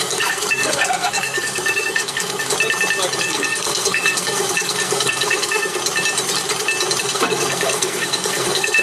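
KitchenAid stand mixer running with its beater churning a bowlful of pencils in the steel bowl: a steady motor hum under dense, continuous rattling and clattering, with a short ring repeating about twice a second.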